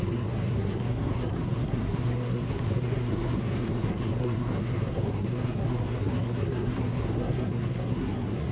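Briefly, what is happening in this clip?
Motorboat engine running at a steady towing speed, heard from on board, as a constant low drone. Over it runs an even rush of wake water and wind.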